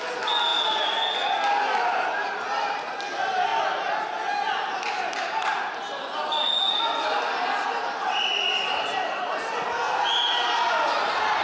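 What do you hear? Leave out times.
Indoor arena crowd during a wrestling bout: a steady hubbub of many voices talking and calling out, echoing in the hall.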